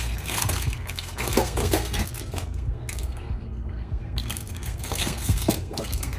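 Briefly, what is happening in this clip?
A small dog playing with plush squeaky toys.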